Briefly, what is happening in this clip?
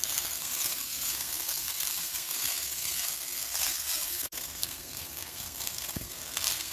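Boiled rice sizzling as it is stir-fried in a hot non-stick wok and turned with a spatula. It is a steady frying hiss that drops out for an instant a few times.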